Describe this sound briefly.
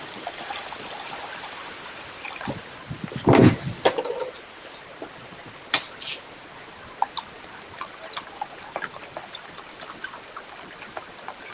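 Water poured from a plastic bottle into a cut-open PET bottle of cattle manure, trickling and splashing faintly.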